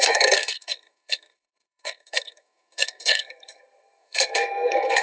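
Ratchet wrench clicking in two quick runs, about half a second in and again near the end, as bolts are worked loose on a Yamaha RX100 engine case, with scattered single metallic clicks between.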